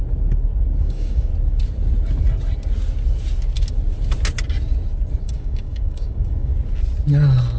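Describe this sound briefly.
Car driving on a snow-covered road, heard from inside the cabin: a steady low rumble of tyres and engine, with scattered light clicks and rattles.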